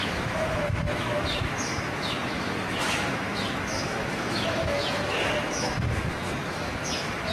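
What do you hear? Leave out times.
Small birds chirping and twittering throughout.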